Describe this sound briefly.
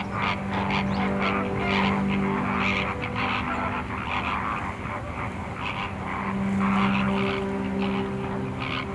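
Distant flock of flamingos calling: a faint, continuous chatter of many short calls overlapping one another.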